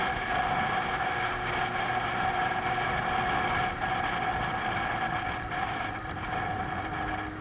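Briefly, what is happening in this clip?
Motorcycle engine running as the bike rides along at road speed.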